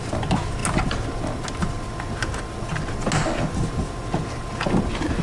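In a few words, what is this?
hose fittings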